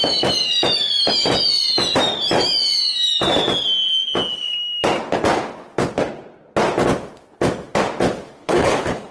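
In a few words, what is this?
firework cake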